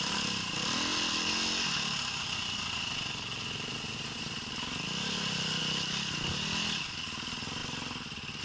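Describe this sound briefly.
Small engine of an off-road trail vehicle running continuously, its revs rising and falling again and again.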